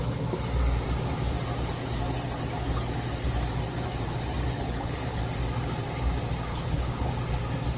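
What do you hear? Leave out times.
Steady background hum and hiss from a motor or running water.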